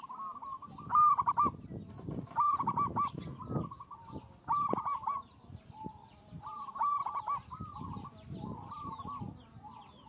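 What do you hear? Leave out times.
Zebra dove (perkutut) singing: repeated short phrases of bubbly coos.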